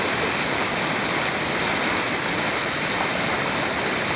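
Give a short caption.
Whitewater rapids rushing steadily, a dense churning water noise.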